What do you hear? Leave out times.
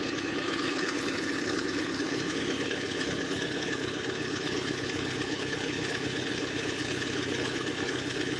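OMC 3.0 four-cylinder sterndrive engine running steadily at idle, out of the water on its trailer and cooled from a garden hose.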